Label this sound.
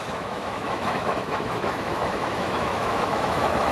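train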